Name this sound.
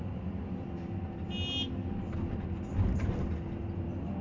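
excavator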